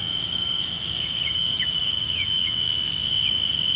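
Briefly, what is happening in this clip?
Steady, high-pitched insect drone.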